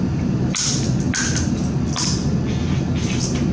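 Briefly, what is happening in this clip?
Snow crab leg shells cracking and snapping as they are broken apart by hand.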